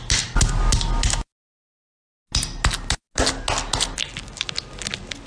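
Knife cutting and a wooden mallet pounding raw meat on a wooden cutting board: a run of sharp knocks about three a second, then after a short silence more taps that grow fainter.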